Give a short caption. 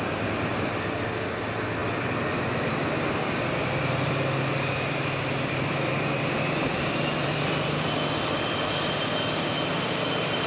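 Diesel engine of a GNER InterCity 125 (Class 43) power car pulling away under power, its high whine rising in pitch.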